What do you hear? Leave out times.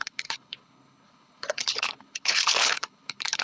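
Packaging crinkling and rustling in irregular bursts as a plastic snack packet is handled and pulled out of a parcel.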